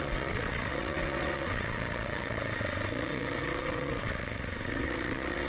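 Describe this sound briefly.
Dirt bike engine revving up and down as it is ridden over rough trail, the revs rising and falling with each change of throttle.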